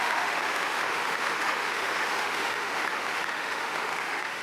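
Large audience applauding, a dense steady clapping that eases off near the end.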